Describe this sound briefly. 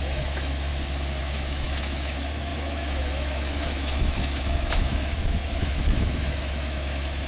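Compact excavator's diesel engine running steadily with a deep, constant hum while its arm pushes against a tree trunk.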